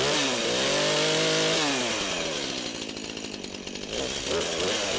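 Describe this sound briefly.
Two-stroke Stihl chainsaw.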